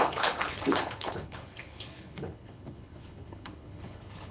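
Audience applause, a dense patter of clapping that dies away after about a second, followed by a few scattered clicks and knocks.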